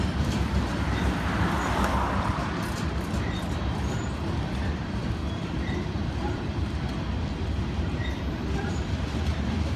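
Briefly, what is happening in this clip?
Freight train of covered hopper cars rolling past, a steady rumble of steel wheels on rail.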